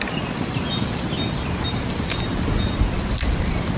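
Outdoor ambience with birds chirping: short, high whistled notes scattered throughout, and a few sharp clicks.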